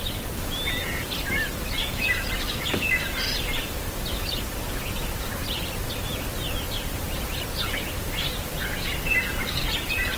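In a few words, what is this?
birds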